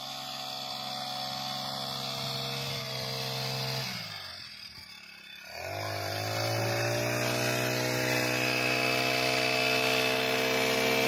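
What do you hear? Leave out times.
Nylon-line brush cutter running while cutting back rows of young wheat.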